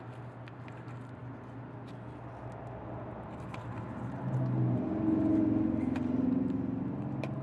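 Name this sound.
mechanical hum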